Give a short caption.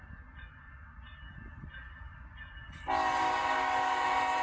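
Norfolk Southern diesel freight locomotives sounding their horn as they approach: long, long, short, long, the pattern for a grade crossing.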